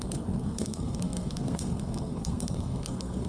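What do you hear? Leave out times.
Wood campfire of split sticks stacked in a teepee, burning briskly: a steady low rush of flame with frequent sharp crackles and pops.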